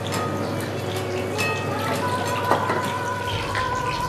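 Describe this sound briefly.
Stainless-steel pots and utensils clinking and scraping on a gas stove, with a low sizzle of frying underneath.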